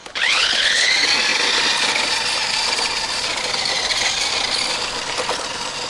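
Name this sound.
RC car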